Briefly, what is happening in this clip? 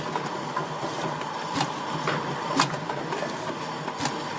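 Vertical pouch packing machine with a vibrating hopper running: a steady hum.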